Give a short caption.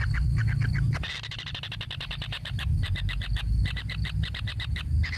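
Kingfisher nestlings calling from the nest: rapidly pulsed, buzzy, rasping calls repeated over and over, over a low steady rumble.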